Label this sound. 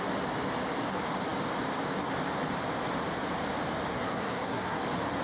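electric locomotive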